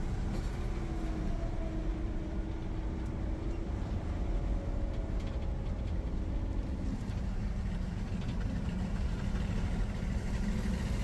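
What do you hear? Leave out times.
Truck engine with a Holley Sniper throttle-body fuel injection accelerating on the road under load. Its note shifts in pitch several times, over a loud whooshing, supercharger-like air noise from the intake, which the owner puts down to the throttle body sitting too close to the intake runners.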